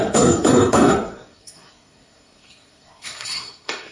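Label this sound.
hammer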